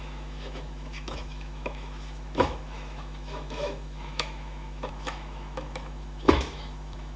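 Light handling sounds on a workbench: scattered small clicks, knocks and scrapes over a steady low hum, with two sharper knocks, the louder about two-thirds of the way through.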